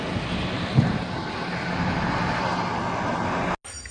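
Car engine running steadily with a low hum, heard from inside the car with the window down. It cuts off abruptly just before the end.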